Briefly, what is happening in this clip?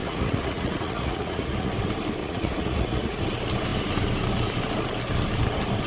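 Fire truck's diesel engine running steadily at idle, a low hum under a haze of outdoor noise.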